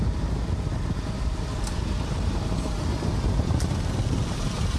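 A vehicle engine running loudly with a steady low rumble.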